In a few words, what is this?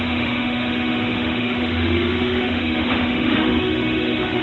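electric motor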